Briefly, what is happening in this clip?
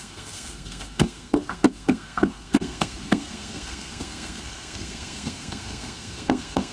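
Sharp knocks.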